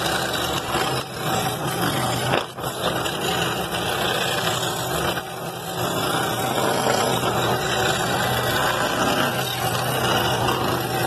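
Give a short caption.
Scroll saw running steadily with a low hum, its reciprocating blade cutting intricate inside fretwork cuts in walnut.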